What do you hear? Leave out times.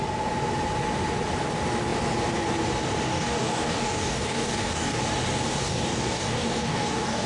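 Kyushu Shinkansen 800 series train running slowly past as it pulls in to stop at the platform, a steady rumble and rush from its wheels and running gear.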